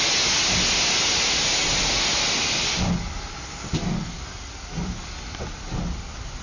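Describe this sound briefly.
GWR City class 4-4-0 steam locomotive No. 3717 City of Truro moving off slowly.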